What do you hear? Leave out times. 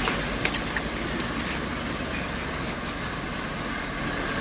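Loaded Mercedes-Benz logging truck's diesel engine running as the truck and its log trailer roll slowly past over a rough, wet track.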